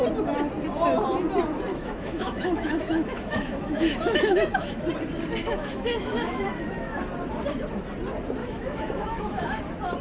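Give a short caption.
Chatter of many passersby on a busy pedestrian street.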